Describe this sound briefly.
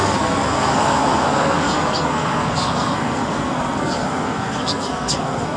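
Steady hum of road traffic with a few faint high chirps from Eurasian tree sparrows.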